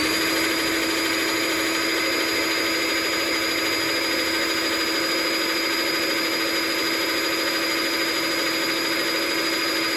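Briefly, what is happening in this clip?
Battery-powered electric hydraulic pump motor starting and running with a steady whine, driving a hydraulic crimping head.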